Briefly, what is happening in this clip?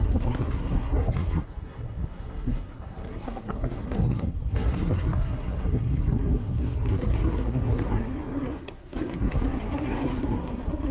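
Wind buffeting the microphone of a camera riding along on a mountain bike descending a dirt trail, over the rumble of the tyres, with frequent short knocks as the bike goes over bumps.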